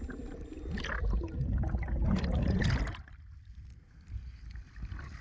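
Underwater bubbling and rushing water from a scuba diver's exhaust bubbles. About three seconds in it drops suddenly to quieter sea-surface water lapping and splashing, with a sharp splash near the end.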